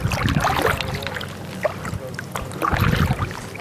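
Kayak paddle strokes: two splashing strokes in the water about two and a half seconds apart, with small drips and water sounds between them.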